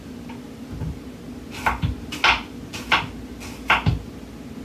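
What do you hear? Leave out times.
Kitchen knife cutting through an apple and knocking down onto a thick wooden cutting board.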